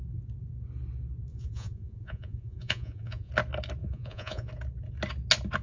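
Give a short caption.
Irregular clicks, taps and short scratchy rustles of paper-crafting supplies being handled: paper pieces and ink pads at work on a tabletop.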